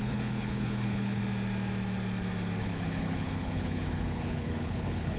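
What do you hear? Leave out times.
Yamaha MT-10's crossplane inline-four engine under way, its revs climbing and falling several times as the throttle is opened and rolled off.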